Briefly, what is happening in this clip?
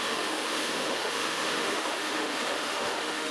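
Kubota rice combine harvester running while it cuts rice.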